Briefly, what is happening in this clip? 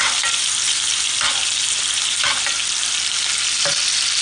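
Pork chops sizzling in melted butter and pan juices in a frying pan, with a steady hiss.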